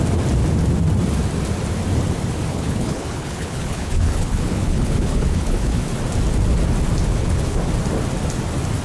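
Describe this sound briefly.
Steady rain with rolling thunder.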